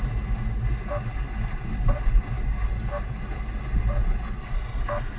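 Radio tracking receiver sounding the pulsing RF beacon of a stolen machine's theft tracker: one short beep about every second, over the steady low rumble of the car's road noise.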